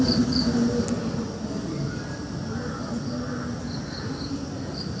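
Short high-pitched chirps from a small animal, in groups of two and three, over a faint steady outdoor background.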